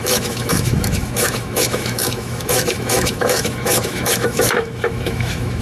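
Ratchet wrench worked in short strokes on the nut of a Mercedes Airmatic level sensor's link rod, rasping about four times a second. It stops about five seconds in.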